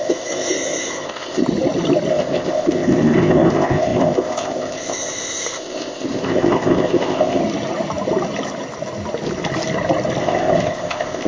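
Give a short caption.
Scuba regulator breathing recorded underwater.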